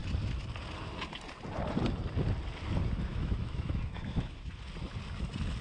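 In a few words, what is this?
wind noise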